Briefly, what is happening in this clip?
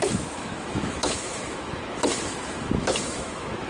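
Large Koster Survivor knife chopping into a dead log.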